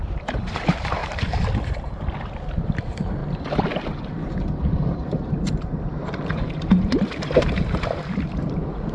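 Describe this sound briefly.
Water lapping and sloshing against a kayak's hull and outrigger float, surging a couple of times, with low wind rumble on the microphone and scattered small clicks of the rod and reel being handled.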